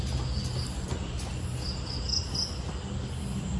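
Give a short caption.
Crickets trilling steadily in the background.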